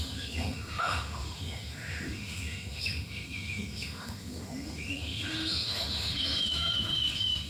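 Small birds chirping faintly, with short scattered calls and one thin steady whistled note held for about a second near the end, over a low background rumble.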